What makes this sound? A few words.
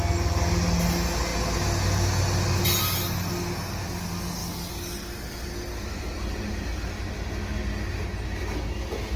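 freight train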